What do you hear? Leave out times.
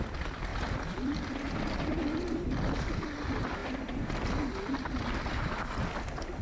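Downhill mountain bike running fast over a dirt trail: steady tyre roar and rattle of the bike with wind on the microphone, and a faint wavering hum under it.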